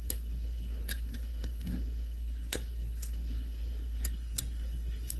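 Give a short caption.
Small metallic clicks and light scrapes of steel tweezer and pick tips working at the metal battery-retaining clip of a quartz watch movement, prying its tab up to free the button cell. Three louder clicks stand out over a steady low hum.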